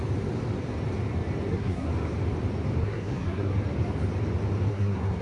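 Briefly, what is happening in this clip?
Steady low engine drone of a dinner-cruise boat's motor running, holding an even pitch and level.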